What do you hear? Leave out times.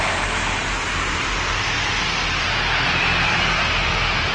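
Street traffic: motorcycles and cars passing close by, with tyre and engine noise.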